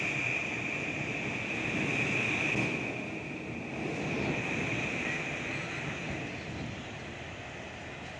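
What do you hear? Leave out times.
Metro-North electric commuter train running past the station platform.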